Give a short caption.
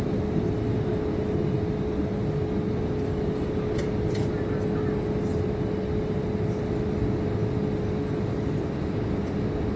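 Steady drone of an airliner's jet engines and rushing air, heard inside the passenger cabin in flight, with a constant tone running through it.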